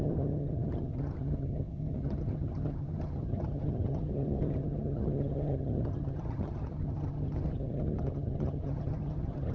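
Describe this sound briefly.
Wind buffeting the camera microphone on a motorcycle riding at road speed, over the steady running of a 2021 Indian Chief Bobber's V-twin engine.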